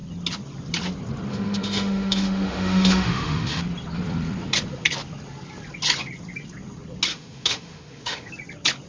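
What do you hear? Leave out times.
Metal spatula clinking and scraping against an aluminium wok in many quick strokes as spaghetti is stirred and tossed through a wet sauce.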